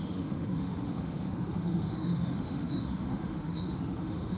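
Small songbirds singing: a run of quick, high chirping notes, over a faint low background rumble.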